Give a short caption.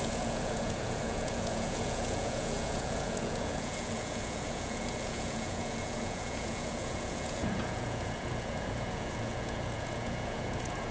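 Pork sizzling on a ridged tabletop grill plate: a steady hiss of frying fat over a constant background hum.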